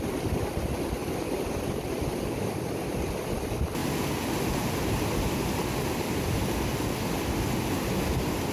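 Mountain river rushing over boulders in white-water rapids: a steady, even rush of water that turns hissier about three and a half seconds in.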